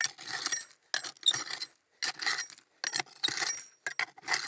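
A hand tool scraping and digging at rock in a quartz vein, about five rasping strokes with stone fragments clinking.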